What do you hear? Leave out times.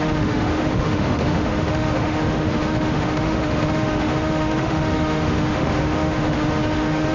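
A steady motor hum at one held pitch over a hiss of noise.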